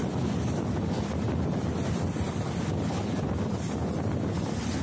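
Wind rushing over the microphone at the side of an express train running at speed, over the steady low rumble of the moving coaches.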